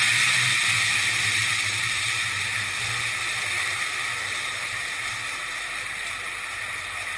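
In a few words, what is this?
fryer oil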